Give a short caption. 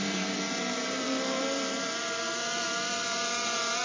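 Two-stroke gas string trimmer running at high revs while cutting grass.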